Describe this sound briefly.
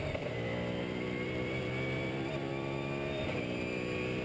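BMW Z4 GT3's V8 race engine at full throttle, heard from inside the cockpit, its pitch climbing steadily through the gears.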